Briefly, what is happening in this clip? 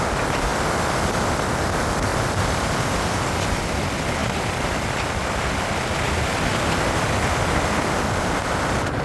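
Steady rush of wind and tyre noise from a vehicle driving at speed, with no engine note standing out.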